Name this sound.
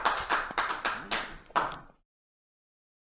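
applause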